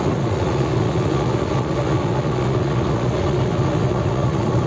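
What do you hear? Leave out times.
Auto rickshaw's engine running loud and steady while under way, heard from the passenger seat with road noise.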